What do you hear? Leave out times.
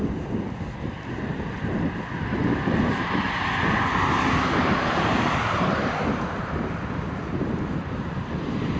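Highway traffic passing alongside: vehicles go by one after another in rising and falling swells of tyre and engine noise, over a steady rumble of wind on the microphone.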